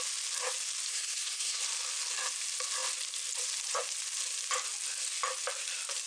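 Food sizzling steadily in a hot pan while it is stirred, with irregular short scrapes and clicks of the utensil against the pan.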